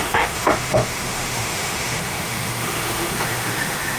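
Three sharp knocks in quick succession, a kitchen utensil rapped against a board or pan as chopped shallots are tipped into the sauce, then a steady low hiss from the gas hob and the simmering pan.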